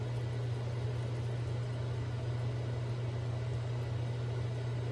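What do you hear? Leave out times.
Steady low hum with an even rushing noise from a running kitchen appliance, unchanging throughout.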